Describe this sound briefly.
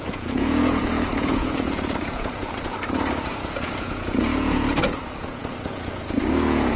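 2016 KTM 300 two-stroke enduro engine ridden over rough rocky ground.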